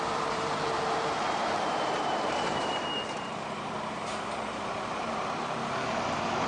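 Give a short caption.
Town-centre street traffic dominated by double-decker buses: bus engines running as buses pull in, wait and move off along the street. The sound swells several times as a bus passes close by.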